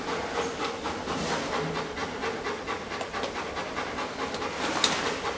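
Police dog panting quickly and steadily, several pants a second.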